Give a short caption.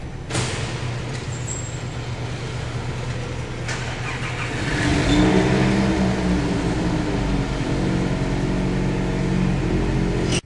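Car engine running at a low idle.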